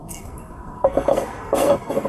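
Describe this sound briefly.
Light metal clinks, taps and knocks, scattered and irregular, from the Fire Maple X3 cook set's pot and stove parts being handled and fitted together.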